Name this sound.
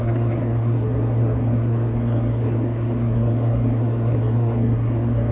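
appliance hum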